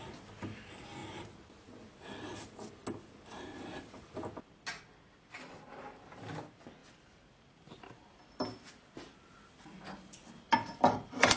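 Hand tap in a tap wrench cutting a thread into a metal bearing insert: faint, uneven scraping and rubbing with small clicks as the tap is turned. Near the end come a few louder clicks and knocks as the metal insert is handled.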